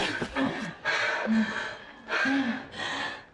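Women's strained cries and gasps during a physical fight on the floor, coming in four harsh, breathy bursts about a second apart.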